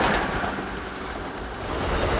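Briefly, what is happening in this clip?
COASTER commuter train of bi-level passenger cars approaching along the track with a faint steady high tone.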